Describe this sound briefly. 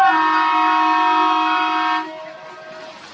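Diesel locomotive horn sounding in long blasts, several steady tones at once.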